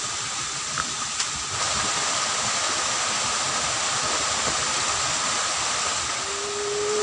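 Steady hissing outdoor ambience with a faint, even high drone, two small clicks about a second in, and a short, slightly falling whistle near the end.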